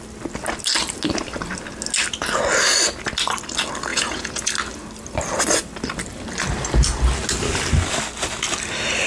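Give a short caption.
Close-miked eating of sauce-soaked rotisserie chicken by hand: wet chewing, lip smacks and sucking at the meat, with many short, sharp clicks.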